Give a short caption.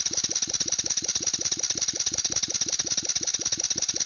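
TVS Scooty Pep engine turning over with its magneto rotor removed, the bare crankshaft spinning in its oil seal.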